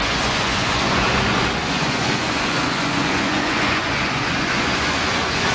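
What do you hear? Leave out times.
Steady low rumble of diesel rail vehicles running, a shunting locomotive and diesel railcars, mixed with a broad, even traffic-like noise.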